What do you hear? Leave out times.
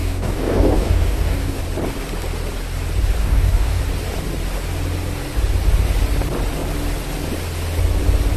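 Storm wind buffeting the microphone in uneven gusts, over the rush of heavy seas breaking and foaming along a cruise ship's hull.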